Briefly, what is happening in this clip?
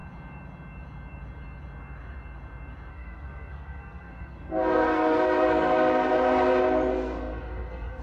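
Passenger train's diesel locomotive rumbling as it approaches.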